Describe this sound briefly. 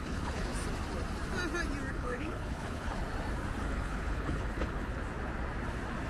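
City street ambience.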